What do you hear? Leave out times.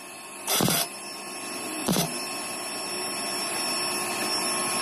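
Welder laying short tack or stitch welds.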